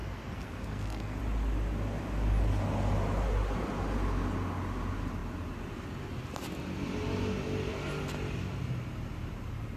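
A motor vehicle running nearby: a low rumble that swells about two and a half seconds in, followed by a steady engine hum a few seconds later.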